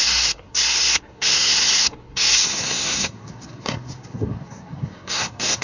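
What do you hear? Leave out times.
Electric arc welding in short, intermittent bursts, the arc crackling and hissing each time it is struck and broken.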